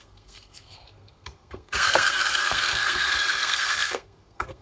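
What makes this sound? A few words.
electric screwdriver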